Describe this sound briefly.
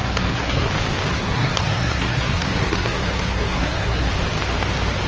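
Old film soundtrack noise: a steady hiss over a low hum, with a few scattered clicks.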